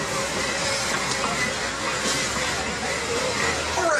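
Steady running noise of a moving open-sided safari ride truck: engine and road rumble under a constant hiss.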